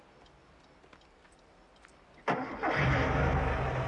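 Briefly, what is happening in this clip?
A car engine is cranked and started.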